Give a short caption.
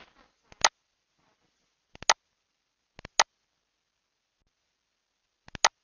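Computer mouse button clicks, each a quick press-and-release double click, about nine of them spread irregularly, with faint brief rustles between some.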